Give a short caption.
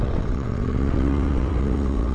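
BMW GS motorcycle engine accelerating.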